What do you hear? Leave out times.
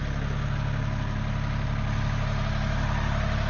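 Farm tractor engine idling steadily.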